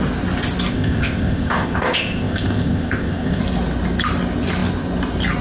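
Close mouth sounds of chewing soft spaghetti squash with meat sauce and cheese: scattered wet smacks and clicks, a cluster of them about one and a half seconds in. A metal fork digs and scrapes strands from a roasted squash half. A faint steady low hum runs underneath.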